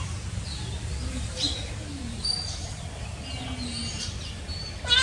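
Small birds chirping now and then over a low steady hum, then a cat lets out a loud meow near the end.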